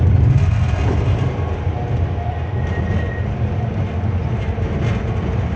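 Alishan Forest Railway narrow-gauge passenger train running, heard from inside the carriage: a steady low rumble with faint thin squeals mixed in.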